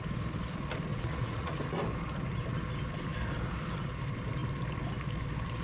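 Steady low rush of water and wind around a small boat, with a faint steady hum and a light knock about one and a half seconds in, as a crab pot is hauled up on its rope. Near the end the wet pot comes up out of the water.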